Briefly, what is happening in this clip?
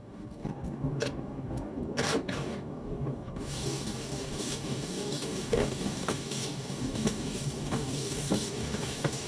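Kitchen-counter handling sounds.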